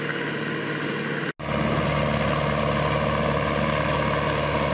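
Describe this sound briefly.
Ursus farm tractor diesel engine idling steadily.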